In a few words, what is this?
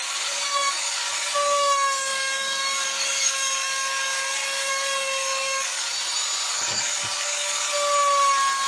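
router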